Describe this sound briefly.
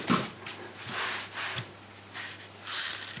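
Small plastic-and-metal pull-back motor gearbox with its toy wheels being handled and turned by hand: scattered light clicks and scrapes.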